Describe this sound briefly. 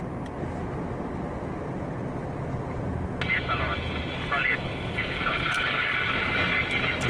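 Steady road and engine noise inside a moving car.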